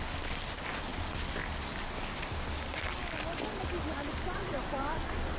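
Outdoor ambience: a steady hiss with faint voices in the background and a few light clicks.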